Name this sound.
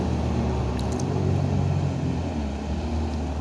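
jet ski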